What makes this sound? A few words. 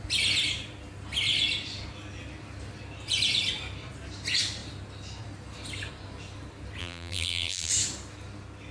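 budgerigar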